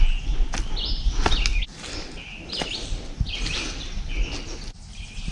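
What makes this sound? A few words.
bird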